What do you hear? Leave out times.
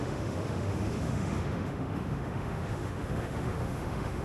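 Motorboat running at speed: wind buffeting the microphone over the steady noise of the outboard motor and rushing water.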